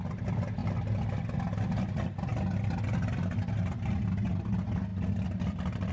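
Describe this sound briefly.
Hot rod engines running at low speed as the cars drive slowly past, with people talking in the background.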